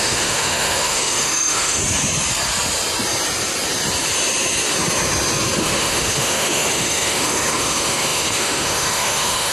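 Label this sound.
vacuum cleaner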